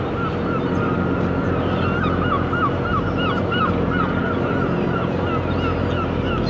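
Gull calling a long run of short, harsh, repeated notes, a few a second, growing stronger about two seconds in, over a steady low hum.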